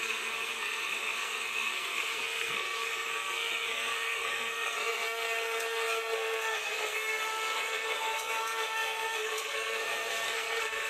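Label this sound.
blender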